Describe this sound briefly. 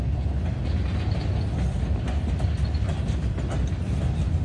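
CSX freight train passing: its cars roll by with a steady low rumble and wheels clicking over the rail joints.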